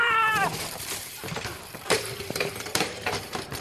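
A person's short high yell, falling in pitch and then held briefly, followed by scattered clicks and knocks.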